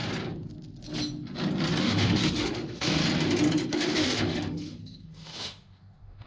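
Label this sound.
chain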